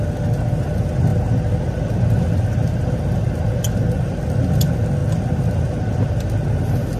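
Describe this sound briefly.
Steady low rumble of a moving road vehicle.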